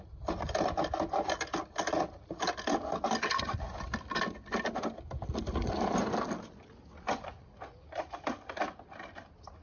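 Plastic clicking and clattering from a hand-operated custom toy garbage truck's side-loader arm gripping and tipping small plastic trash cans, with a denser rattle about five and a half seconds in as the contents spill, then a few sparse clicks.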